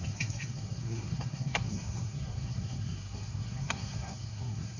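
A few short, sharp high-pitched animal chirps, one cluster right at the start and single ones near the middle, over a steady low hum.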